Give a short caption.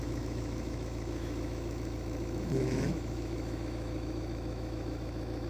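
A steady low mechanical hum holding one pitch, like an engine or motor running.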